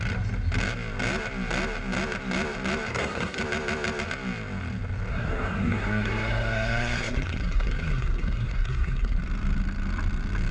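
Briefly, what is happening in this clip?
Motorcycle-engined garden pulling tractor running hard under load, pulling the weight sled.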